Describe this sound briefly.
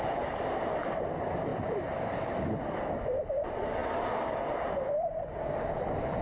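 Off-road 4x4 engines running under load while tyres churn through deep mud and water, with splashing.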